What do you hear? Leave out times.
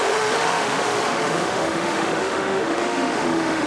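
A pack of dirt-track stock cars racing, several engines running hard at once, their pitches rising and falling over one another.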